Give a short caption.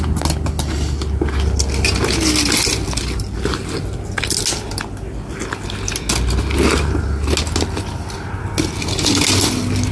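Irregular crackles and snaps of dry twigs and brush being handled and broken, a dozen or so sharp ones scattered through, over a low steady rumble.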